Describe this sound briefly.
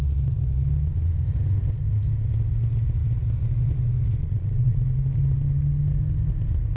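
Steady, loud low rumble of a OneWheel rolling along an asphalt path, heard through a camera mounted on the board.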